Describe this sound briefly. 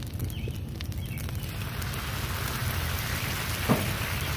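Noodles and vegetables sizzling on a Blackstone flat-top griddle, with repeated sharp clacks and scrapes of metal tongs and a spatula on the steel cooktop as the food is tossed.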